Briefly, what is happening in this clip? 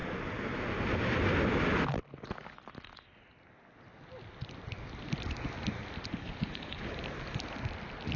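Ocean surf breaking and washing over rocks close by, with wind buffeting the microphone.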